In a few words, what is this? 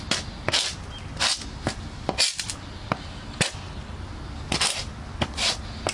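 crackling firework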